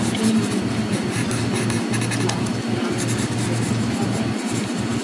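Pencil sketching on paper: a run of faint, quick strokes as thin lines are drawn in.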